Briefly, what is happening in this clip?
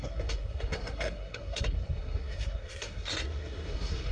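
Scattered clinks and knocks of objects being handled, some a little louder, over a steady low rumble.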